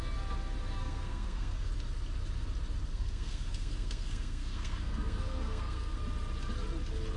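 Steady low rumble of an idling truck engine heard inside the cab.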